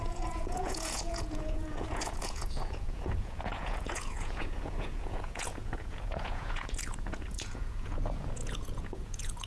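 Close-miked chewing of a mouthful of stir-fried instant noodles with seafood: wet mouth sounds made of many small irregular clicks and smacks.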